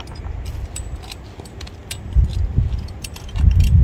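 Welded wire fencing clicking and rattling as it is handled and pulled up against a steel T-post, a string of short metallic ticks. Low rumbles of wind on the microphone come midway and near the end.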